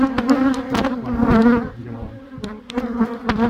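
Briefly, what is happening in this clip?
Honeybees buzzing around an opened hive whose frames are covered in bees.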